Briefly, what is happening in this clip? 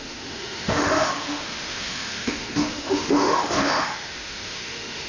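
Kale and splashed-in coconut vinegar sizzling and steaming in a hot pan under a stainless steel mixing bowl used as a lid, with a steady hiss.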